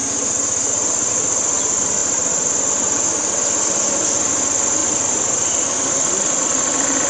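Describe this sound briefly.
Steady, high-pitched chorus of insects shrilling without a break.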